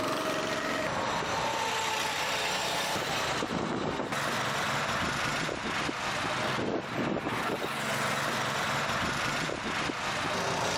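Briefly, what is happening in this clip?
Go-kart engines running as karts drive round the track: a steady small-engine drone whose pitch wavers as karts pass.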